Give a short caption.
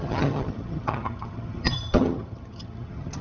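Irregular metal clanks and knocks, about a dozen, a couple ringing briefly, as small transformers are broken apart for their copper windings.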